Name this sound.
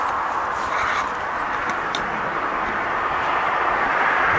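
road traffic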